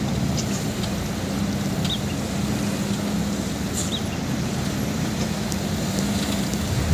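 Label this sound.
dump truck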